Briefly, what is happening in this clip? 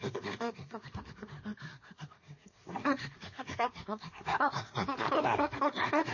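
Bonobo (pygmy chimpanzee) vocalising.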